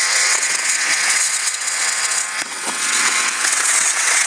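Small battery-powered Hexbug toy robots buzzing and rattling as they skitter over a hard kitchen floor, a steady dense high buzz. A single sharp click about two and a half seconds in.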